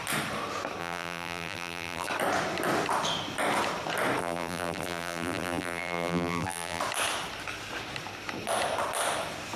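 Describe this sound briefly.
Table tennis ball clicking sharply and irregularly off bats, table and floor, with people's voices now and then between the clicks.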